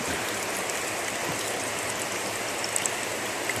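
Steady, even hiss of river water trickling and flowing.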